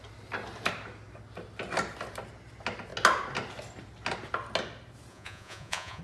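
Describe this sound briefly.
Irregular metal clicks and knocks as a BMW R 1200 GS front shock is worked by hand into its frame mounts.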